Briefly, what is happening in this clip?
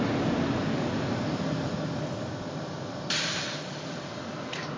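Sound decoder of a Märklin 39720 / Trix 25160 H0 model of the NS class 1700 electric locomotive playing its electric-locomotive running sounds: a steady motor and fan hum.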